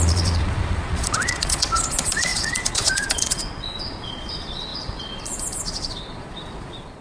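Birds chirping, with short rising calls mixed with a quick run of sharp clicks about a second in. Short high whistled notes follow and fade away near the end.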